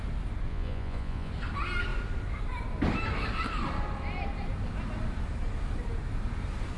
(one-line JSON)
{"title": "Shuangcheng St., Taipei City - Kids in the park", "date": "2014-02-10 15:18:00", "description": "Kids in the park, Discharge (Gas barrel), Clammy cloudy, Binaural recordings, Zoom H4n+ Soundman OKM II", "latitude": "25.06", "longitude": "121.52", "timezone": "Asia/Taipei"}